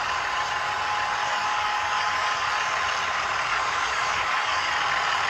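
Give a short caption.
HO scale model freight train rolling past on the track: a steady running noise of wheels on rail and the locomotive's motor, with a faint steady whine.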